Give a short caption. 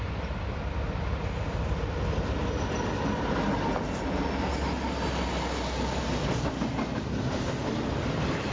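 A Union Pacific double-stack container train passing close.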